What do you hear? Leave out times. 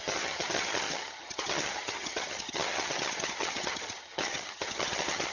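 1.4G consumer fireworks going off: dense, rapid crackling and popping of bursting stars, loud.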